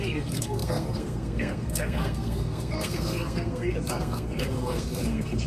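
A man chewing a mouthful of pita sandwich with crunchy vegetables, faint over a steady low background rumble.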